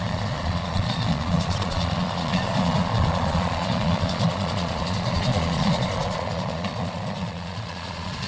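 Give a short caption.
New Holland T7.210's six-cylinder diesel running steadily under load as it pulls a Massey Ferguson 186 square baler baling straw, with the baler's mechanism clattering along.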